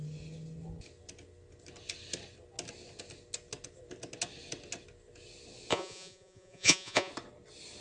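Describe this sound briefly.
Irregular clicks, taps and rattles of parts and hand tools being handled while the motorcycle's top end is put back together.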